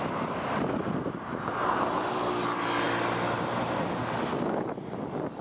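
Articulated city bus driving past close by, its engine hum and tyre noise over steady road traffic noise.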